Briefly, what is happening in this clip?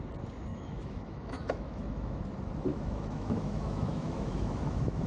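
Steady low rumble of a vehicle on the move, with a couple of short clicks.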